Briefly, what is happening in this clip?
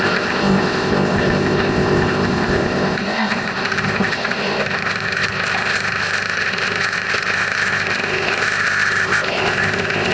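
Blade 200QX quadcopter's motors and propellers buzzing, picked up by the onboard keychain camera's microphone.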